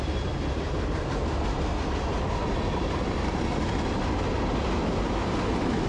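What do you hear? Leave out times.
Freight train cars rolling past at close range: a steady rumble of steel wheels on rail from loaded bulkhead flatcars and open gondolas, with a faint thin squeal now and then.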